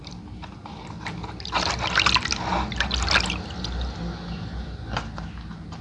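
A hand swishing and stirring water in a plastic basin to dissolve salt, with light sloshing and trickling, loudest from about one and a half to three and a half seconds in.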